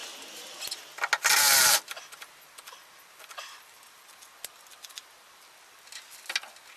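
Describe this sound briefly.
Hand-work noises from handling a screwdriver and a slim metal LED light fixture while fastening it up to a wooden ceiling joist: scattered clicks and small metallic rattles, with about half a dozen loud, short knocks.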